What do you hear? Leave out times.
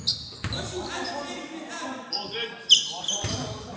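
A basketball dribbled on a hardwood gym floor during play, with players' and coaches' voices echoing around the hall.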